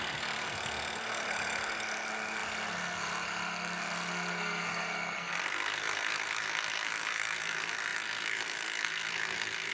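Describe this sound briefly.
Milwaukee M12 Fuel Stubby Gen 1 3/8-inch impact wrench driving a lag screw into a log.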